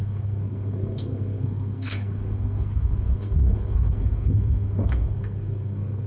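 Chickens moving about and pecking: a few sharp taps about one, two and four and a half seconds in, and a run of low bumps in the middle, over a steady low hum.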